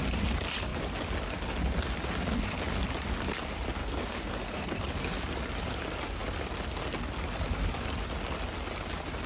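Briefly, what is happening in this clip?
Steady rain falling, with a few sharp, crisp crackles of dry, papery succulent leaves being pulled off with metal tweezers.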